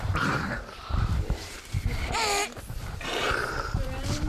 Thorncombe Woods, Dorset, UK - Crunchy footsteps
Children from Dorset Forest School walk through the woods pretending they are animals and record their footsteps on the leaves and twigs along the path.
Sounds in Nature workshop run by Gabrielle Fry. Recorded using an H4N Zoom recorder and Rode NTG2 microphone.
Dorchester, Dorset, UK, 6 August 2015, 12:00